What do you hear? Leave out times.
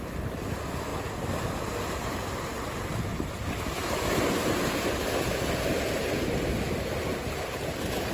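Ocean surf.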